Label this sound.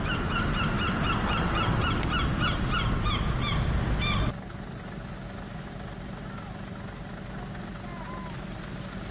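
bus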